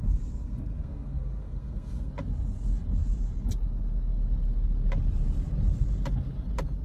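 Honda Grace Hybrid car's low, steady rumble, with a few faint clicks.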